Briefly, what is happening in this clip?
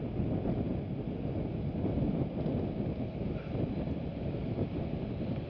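Wind buffeting the microphone of a handlebar-mounted camera as a bicycle rides along a road: a steady low rushing that swells and eases.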